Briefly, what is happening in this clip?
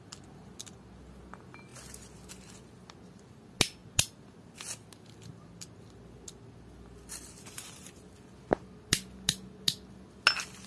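Three long bursts of loud rustling and crackling as hazelnuts are handled and stripped from their dry leafy husks.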